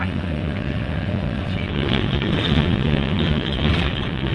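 Bus engine running and the cabin rattling as it drives over a rough dirt road, heard from inside; the noise grows louder and rougher about two seconds in.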